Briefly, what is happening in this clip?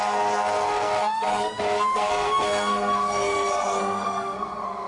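Fire engine siren wailing, its pitch slowly rising and falling.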